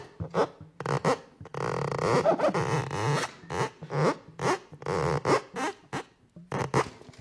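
Found objects scraped and rubbed with a thin rod and picked up by contact microphones: a run of short, irregular scraping strokes, with one longer, denser scrape about one and a half seconds in, thinning out near the end.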